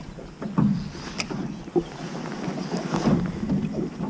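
Scattered light knocks and clicks in an aluminum jon boat, with one sharp click about one and a half seconds in, over a steady background hiss.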